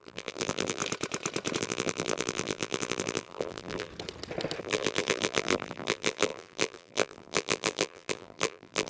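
Paintball markers firing in rapid fire: a dense stream of sharp pops starting about half a second in, many shots a second, then breaking into shorter strings of shots.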